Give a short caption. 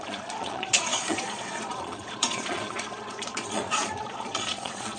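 Metal spatula stirring thick chicken rezala gravy in a pan: a wet, sloshing stir with a few sharp knocks of the spatula against the pan.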